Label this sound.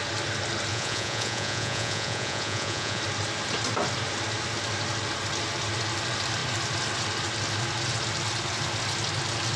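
cooking pan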